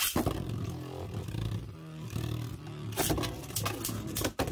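Two Beyblade Burst tops, Wonder Valtryek on its free-spinning Volcanic driver and Cho-Z Achilles, launched into a plastic stadium and spinning with a steady whir, with sharp plastic clacks as they collide, several in quick succession near the end.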